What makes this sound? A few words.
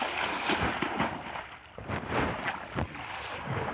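water splash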